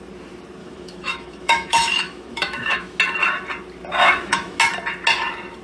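Metal spoon clinking and scraping against a glass baking dish as tomato sauce is spread over its bottom, starting about one and a half seconds in with several sharp clinks among short scraping strokes.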